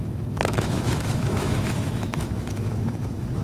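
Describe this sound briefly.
Low steady hum of a honeybee colony clustered on the comb.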